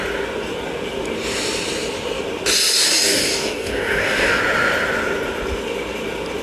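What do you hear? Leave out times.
A woman breathing slowly and deeply through the nose during seated meditation, about four breaths: each inhale a short, high hiss of air, each exhale a longer, softer rush.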